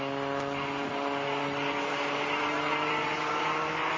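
MX-2 aerobatic plane's piston engine and propeller droning steadily in flight, the pitch creeping slightly higher toward the end.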